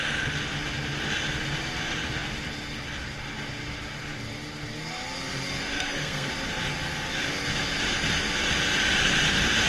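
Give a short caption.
Arctic Cat snowmobile running along a trail under steady throttle, over a constant hiss.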